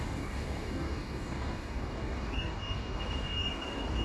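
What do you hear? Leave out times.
City street traffic noise, a steady low rumble with wind on the microphone.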